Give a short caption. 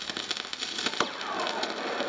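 Dense crackle and clicks of surface noise from an old acetate disc being played.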